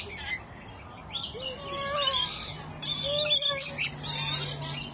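Rainbow lorikeets screeching and chattering, short high-pitched calls in quick clusters, loudest a little past the middle.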